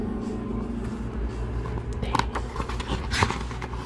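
Pages of a photo book being turned by hand: quiet at first, then several short, papery rustles and flicks in the second half.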